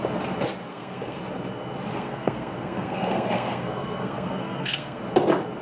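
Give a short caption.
A shipping package being opened and unpacked by hand: rustling and scraping of the packaging, broken by many irregular knocks and taps as it is handled.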